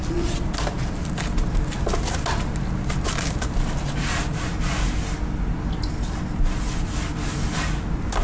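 Plastic-wrapped bamboo sushi mat pressing and shaping a roll on a wooden cutting board, with a few sharp knocks, then a cloth wiping the board, over a steady low hum.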